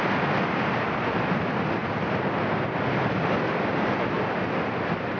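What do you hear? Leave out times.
Cumbre Vieja volcano's erupting vent giving off a continuous rushing roar as it jets out ash and gas.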